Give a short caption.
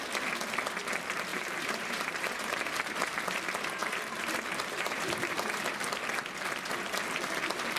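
Theatre audience applauding steadily, beginning just as the orchestra's final chord cuts off.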